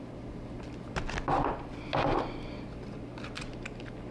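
Hands handling a potted begonia cutting and its potting soil: two short rustling scrapes about one and two seconds in, then a couple of faint clicks.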